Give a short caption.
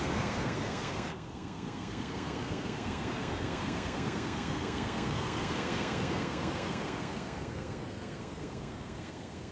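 Ocean surf breaking and foamy water rushing around the camera at water level, with wind buffeting the microphone.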